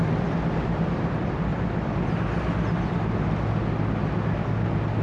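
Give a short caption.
The diesel engine of a 1978 harbour tug under way, a steady low drone heard across open water, with wind noise on the microphone.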